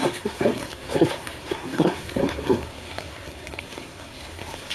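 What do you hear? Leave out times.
Water sloshing and splashing in a metal basin as a cloth is washed and wrung by hand, in a series of short, uneven splashes.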